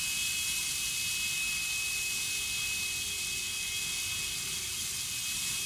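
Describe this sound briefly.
Water jetting high from an open fire hydrant: a steady rushing hiss of spray, with a low rumble beneath and a faint steady high whine over it.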